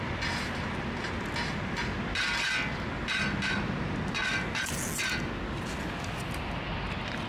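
A cat eating from a shallow metal dish, giving a string of short clinks and taps with a slight metallic ring, the loudest about two to two and a half seconds in, over a steady background hiss.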